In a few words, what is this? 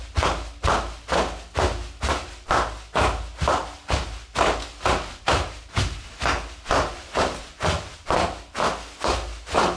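percussion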